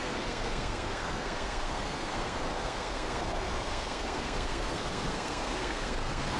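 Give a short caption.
A steady, even rushing noise with a low rumble underneath, unchanging throughout.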